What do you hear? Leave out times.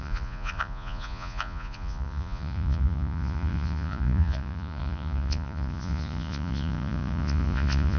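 Scattered clicks, knocks and rattles of gloved hands and a screwdriver working on a plastic outdoor junction box and its wiring, over a low rumble that comes and goes.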